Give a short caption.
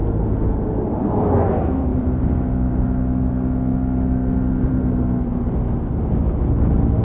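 Bajaj Pulsar NS200 FI's single-cylinder engine pulling steadily uphill under load.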